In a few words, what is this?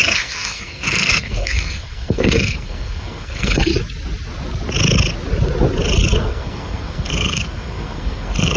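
cat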